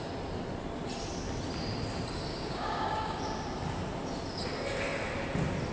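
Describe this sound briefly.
Volleyball rally in an echoing gym.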